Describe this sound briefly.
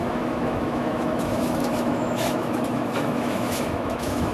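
Traeger pellet grill running with a steady hum while the lid is opened, a wire rack is set onto the grill grates and the lid is shut, with scattered metallic clicks and knocks.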